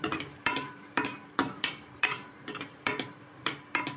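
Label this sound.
stirring spoon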